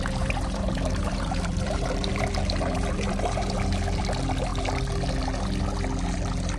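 Liquid pouring and trickling steadily, a continuous wet crackling splash.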